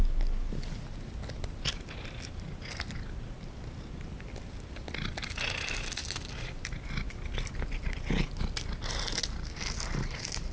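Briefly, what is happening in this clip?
Norwegian Forest cat biting and chewing a capelin held out by hand, heard up close: irregular crunchy bites and chewing clicks, with busier stretches of crunching.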